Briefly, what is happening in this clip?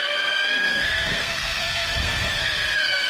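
Electric deep-drop fishing reel winding in a hooked fish, a steady high motor whine whose pitch sags slightly a couple of times under the load.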